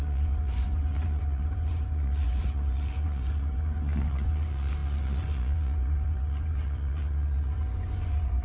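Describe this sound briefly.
Vehicle running down the road, heard from inside the cabin.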